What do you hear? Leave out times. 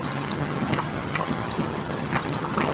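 Footsteps crunching over crusted snow and ice in a steady walking rhythm.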